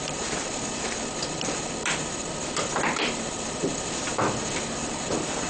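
Scattered light clicks and knocks, irregular, with a small cluster of louder ones about two to three seconds in and a duller knock a little later, from a person moving about at an open car's cockpit; the engine is not yet running.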